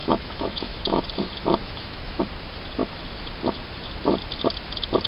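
A European hedgehog chewing dry food close to the microphone: short, irregular chews, about two a second.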